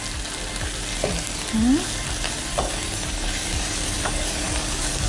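Baby lettuce, beef and cherry tomatoes sizzling in oil in a frying pan while a wooden spatula stirs and tosses them, scraping and tapping the pan several times. A brief rising tone sounds about one and a half seconds in.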